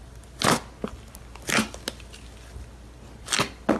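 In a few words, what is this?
slime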